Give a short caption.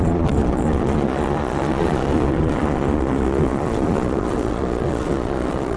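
Steady rumbling, rushing noise on the open top deck of the ferry Tsukushi as it gets under way: the ship's engines and wind.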